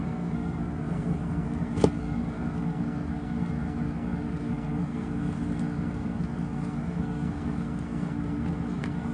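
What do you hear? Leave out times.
Steady low mechanical hum, made of several level tones.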